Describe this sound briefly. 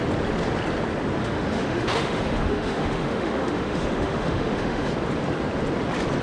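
Shallow river water rushing steadily over boulders, with a couple of brief splashes as someone wades in.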